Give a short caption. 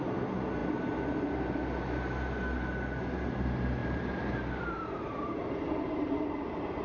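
Diesel trains running at a station, a steady low engine rumble throughout.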